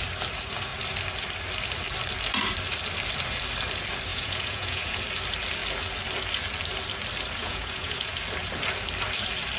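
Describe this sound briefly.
Large pieces of fish shallow-frying in oil, a steady sizzle. Two short sharp clicks break through.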